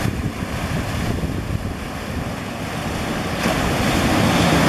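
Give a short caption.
Sea surf washing and wind buffeting the microphone: a steady rushing noise, heaviest in the low rumble, that swells and eases in loudness.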